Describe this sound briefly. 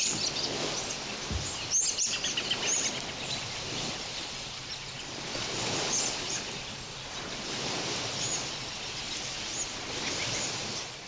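Birds chirping over a soft, steady outdoor background hush.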